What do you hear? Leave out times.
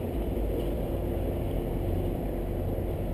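A car idling at a standstill: a steady low engine rumble with a faint constant hum.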